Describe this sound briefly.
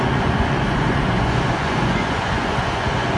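CrossCountry Voyager diesel-electric multiple unit pulling out of the station with its underfloor diesel engines running under power, a steady low rumble.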